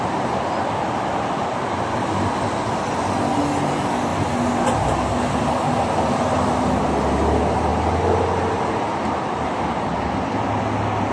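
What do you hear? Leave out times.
Steady road traffic on a multi-lane city road: tyre noise and engines of passing cars.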